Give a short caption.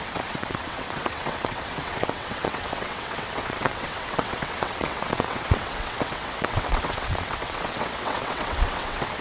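Heavy monsoon rain pouring onto the open water of a reservoir.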